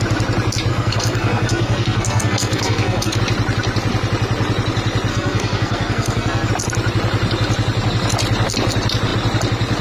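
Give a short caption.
Small motorcycle engine running steadily while riding along a rutted dirt track, with scattered short knocks and rattles.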